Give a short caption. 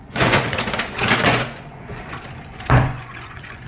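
A handful of sharp knocks and clacks as things are set down on a table.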